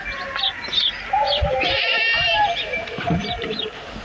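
A faint bleating call from a farm animal, lasting about a second, near the middle.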